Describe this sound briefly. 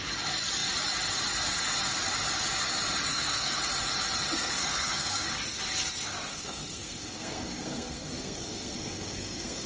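Compressed air hissing out of a red air hose into the diffusion pump's cooling-water fitting, blowing out the water jacket.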